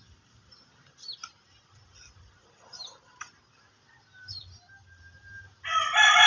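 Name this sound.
rooster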